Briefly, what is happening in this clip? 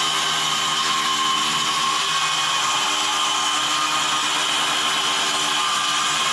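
Power saw cutting wood, running at a steady pitch.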